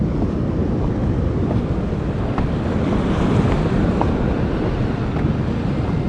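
Wind buffeting the microphone over the steady wash of sea surf against a rocky shore.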